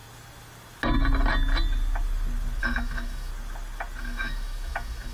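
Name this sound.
bird feeder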